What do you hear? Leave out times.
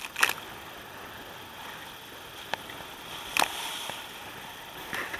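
Rough, choppy water splashing and slapping against the hull of a small boat.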